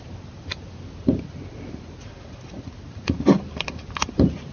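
Sticker being peeled off its backing and pressed onto a paper poster: a few faint, scattered clicks and crinkles of paper handling, a single one about a second in and a quick cluster near the end, over near silence.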